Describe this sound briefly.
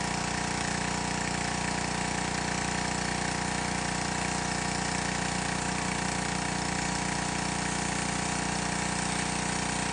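Pressure washer running steadily, with a regular low pulsing, while a rotary surface cleaner's spinning water jets hiss across wet flagstone.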